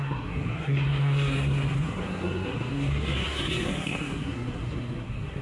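City street traffic: motor vehicle engines running close by with a steady hum, swelling louder about a second in.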